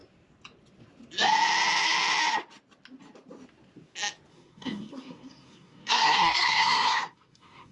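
Doe goat in labor screaming three times, each loud, raspy cry held for about a second, as she strains to push out a kid in a hard head-first delivery.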